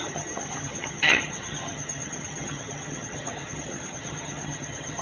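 Crickets chirring steadily in a high, finely pulsing trill. Just over a second in, one brief sharp sound stands out above it.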